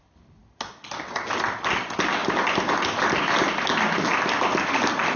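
Audience applause, breaking out suddenly after a brief hush about a second in and quickly building to steady clapping.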